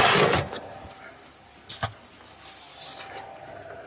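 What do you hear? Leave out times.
Metal baking trays of bread rolls slid onto the rails of an open electric oven.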